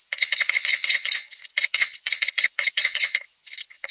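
Hand plane working cherry: three runs of quick, scratchy cutting strokes.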